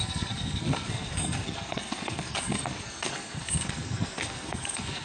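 Footsteps on an asphalt path: irregular scuffing steps over a low handling rumble. A faint, high, rapidly pulsing chirp sounds for the first two seconds.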